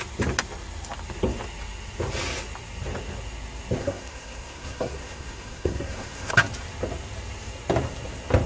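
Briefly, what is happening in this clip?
Footsteps and handling knocks on a wooden floor.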